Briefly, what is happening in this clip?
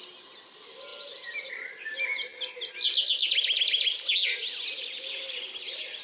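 Woodland birdsong: several birds chirping and trilling continuously.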